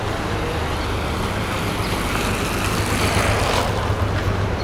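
Street traffic noise with a vehicle passing close by, swelling to its loudest about three to four seconds in, over a steady low rumble.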